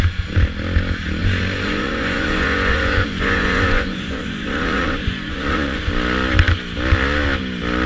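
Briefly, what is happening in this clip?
Youth ATV engine being ridden hard, its pitch rising and falling constantly with throttle and gear changes.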